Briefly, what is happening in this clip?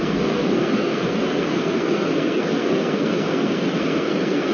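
River current flowing steadily over a stony bed, an even hiss of water with no breaks.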